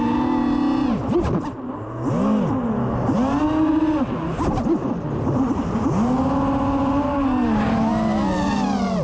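Eachine Wizard FPV racing quadcopter's brushless motors and propellers whining in flight, heard close from the onboard camera. The pitch swoops up and down over and over as the throttle is punched and cut, and briefly drops away about one and a half seconds in and again just before the end.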